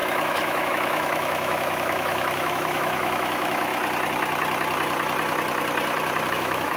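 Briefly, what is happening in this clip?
Lehman 120 six-cylinder marine diesel idling steadily, heard close up in the open engine bay; the broker judges it smooth, with no abnormal sounds.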